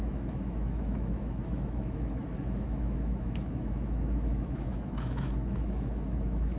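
Fiskars rotary cutter rolling through folded fabric against a cutting mat, slicing slits, over a steady low hum, with a couple of faint clicks near the end.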